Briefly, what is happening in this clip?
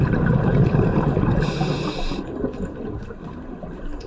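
Scuba diver breathing underwater through a regulator.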